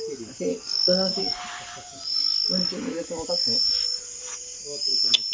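An insect chirping in short, high bursts, one about every second and a half, under a person's soft, wordless voice.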